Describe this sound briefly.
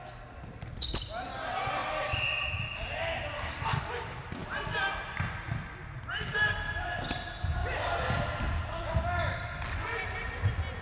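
Volleyball rally in a gym: a series of sharp smacks as the ball is hit back and forth.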